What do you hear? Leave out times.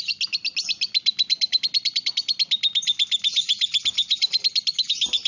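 Lovebird giving a long, unbroken ngekek: a very rapid, high chattering trill that runs on without a pause.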